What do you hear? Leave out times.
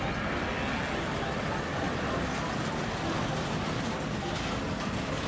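A car-carrier truck drives past with steady road traffic noise: engine and tyre noise with no clear breaks.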